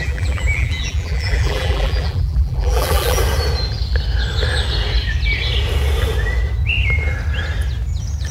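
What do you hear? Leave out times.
Outdoor woodland ambience: birds chirping and calling here and there over a low, steady rumble, with a few short rustling or breathing sounds.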